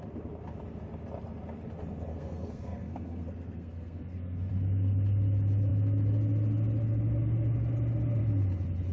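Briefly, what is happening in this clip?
Chevrolet Silverado pickup heard from inside the cab while driving: a low engine and road drone.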